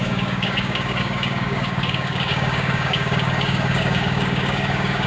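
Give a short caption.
Honda motorcycle engine running steadily at an even idle-like speed, driving a water pump.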